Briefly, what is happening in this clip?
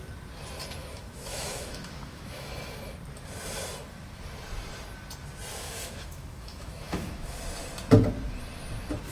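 Screws being driven into a wooden 2x4 backing to anchor a shower valve.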